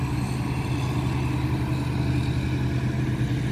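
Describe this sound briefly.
A vehicle engine running steadily, with a faint high whine above it.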